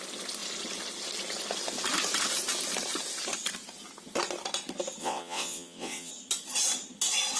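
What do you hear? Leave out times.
Thick cooked pickle being tipped out of a hot kadai into a stainless steel plate.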